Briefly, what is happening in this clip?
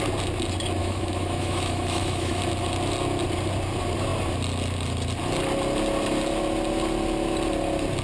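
Side-by-side UTV engine running while driving along a dirt trail, heard from inside the cab; its pitch steps up and down several times as the engine speed changes.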